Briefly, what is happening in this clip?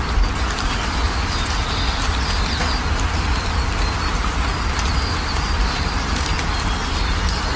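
Steady hiss like falling rain, with faint irregular high chirping over it.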